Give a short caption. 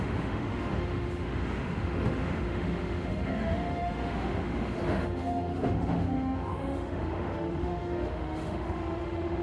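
Running sound inside a Keisei 3000 series electric train.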